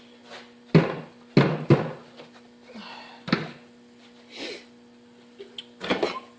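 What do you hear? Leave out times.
Wooden sand-casting flask frames knocking and thudding as a freshly poured mould is opened and the frames are handled and set down over a barrel of casting sand. There are about half a dozen separate knocks.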